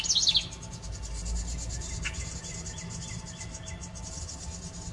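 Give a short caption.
House wren nestlings begging from inside a nest box.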